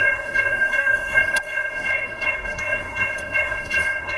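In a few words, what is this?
train horn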